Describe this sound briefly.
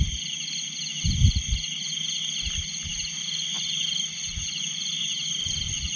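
A steady, pulsing chorus of insects trilling in several high pitches.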